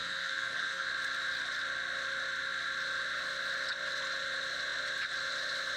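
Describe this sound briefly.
A 3100 PSI gas pressure washer runs steadily under load. Its zero-tip straight jet hisses into the soil as it cuts a trench.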